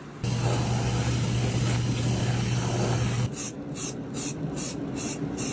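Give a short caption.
Shoe finishing machine running, its rotating brush buffing a leather boot, with a steady low motor hum.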